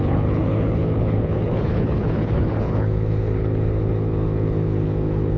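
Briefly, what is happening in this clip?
50cc GY6 scooter's single-cylinder four-stroke engine at full throttle on a top-speed run.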